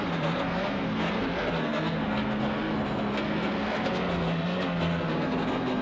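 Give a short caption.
Snowmobile engine running hard under an onboard camera.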